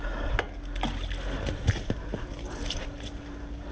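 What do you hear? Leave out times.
Scattered clinks and knocks of scrap metal on a magnet-fishing magnet as it is hauled out of the water, with some water sloshing.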